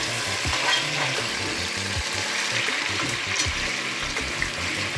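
Pork sizzling as it fries in hot lard in a pot, with a steady sizzle while a spatula turns the pieces, and a few short knocks of the spatula against the pot.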